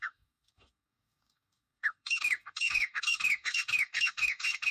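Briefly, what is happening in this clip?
Female grey francolin calling.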